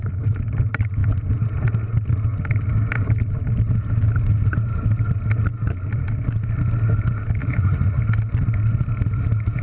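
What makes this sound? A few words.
mountain bike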